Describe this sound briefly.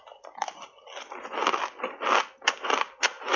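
Ice chunks coated in matcha tea powder being bitten and chewed.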